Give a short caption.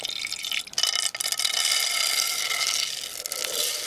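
Dog treats dropped one at a time into a clear storage container, each a sharp click.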